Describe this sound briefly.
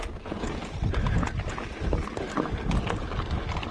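Mountain bike descending a rough trail: tyres crunching over dirt and rock, with frequent sharp knocks and clicks as the bike rattles over the bumps.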